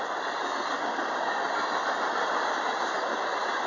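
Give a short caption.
Freight cars of a manifest train rolling past.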